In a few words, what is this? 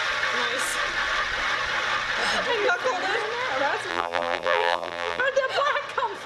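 spinner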